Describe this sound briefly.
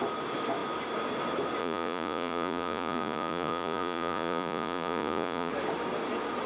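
Korail 311000-series electric commuter train running at speed, heard from inside the car: a steady rumble and rush of wheels on track, with a thin steady high whine over it.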